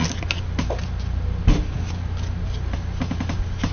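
Baseball trading cards being handled and flipped through one by one, soft rustles and clicks of card stock, with a single sharp thump about one and a half seconds in.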